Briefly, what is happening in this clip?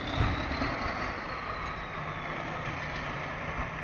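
Diesel engines of a crawler bulldozer and a six-wheel dump truck working under load as the dozer pushes the truck, bogged in deep mud, from behind. A steady low engine hum runs throughout.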